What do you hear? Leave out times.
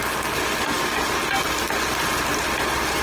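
Sliced onions frying in oil in a stainless steel pot: a steady sizzle with scattered sharp ticks, as a wooden spoon stirs them.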